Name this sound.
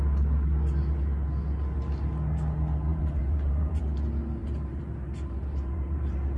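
rumble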